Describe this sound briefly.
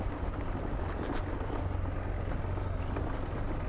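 Motorcycle being ridden: engine and road noise as a loud, steady rumble with no change in pace.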